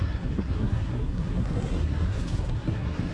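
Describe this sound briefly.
Wind buffeting the action camera's microphone as a Specialized Demo 8 mountain bike rolls fast down a dry dirt trail, with steady tyre rumble and small irregular rattles and knocks from the bike over bumps.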